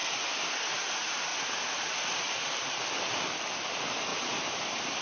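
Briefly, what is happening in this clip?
Rainwater rushing down a long flight of stone steps as a continuous cascade: a loud, steady rush of water.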